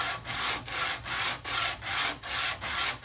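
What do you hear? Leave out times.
Wooden handle hand-sanded flat on a strip of sandpaper stuck to a flat tabletop.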